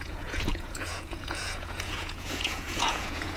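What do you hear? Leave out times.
Close-up mouth sounds of people eating: chewing, lip smacks and small crunches.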